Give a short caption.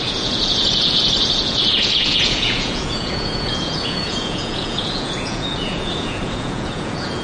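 Woodland birdsong: several small birds calling and singing in short high phrases over a steady background hiss of outdoor ambience.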